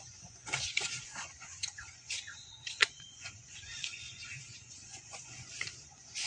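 Short, high squeaks and chirps at irregular moments, likely from a newborn long-tailed macaque clinging to its mother, over a steady high hiss.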